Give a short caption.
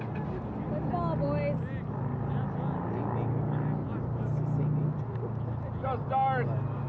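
Distant voices of spectators and players calling across a soccer field.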